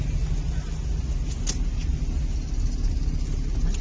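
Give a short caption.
Steady low rumble of a car driving slowly, with faint voices mixed in.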